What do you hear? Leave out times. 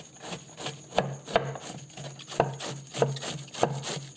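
Knife chopping cabbage.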